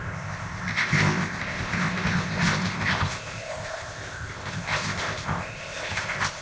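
A Caterpillar compact track loader's diesel engine runs steadily while its front-mounted rotary brush cutter spins. From about a second in, crackling and snapping come in bursts as the cutter chews into brush and small trees. The sound cuts off suddenly near the end.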